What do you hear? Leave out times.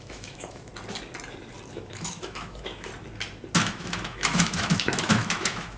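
Close-up eating sounds from fried chicken wings: scattered crisp clicks as the meat is pulled apart by hand.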